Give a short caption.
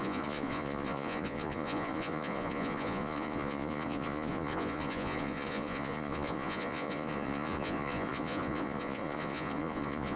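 An engine running steadily at an even speed, with no change in pitch or loudness.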